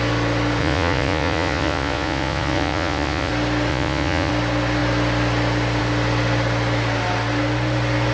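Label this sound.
tracked vehicle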